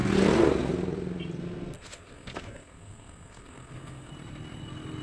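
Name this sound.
motor vehicle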